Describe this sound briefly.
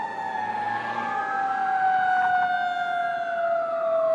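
Fire engine sirens wailing in overlapping rising and falling sweeps.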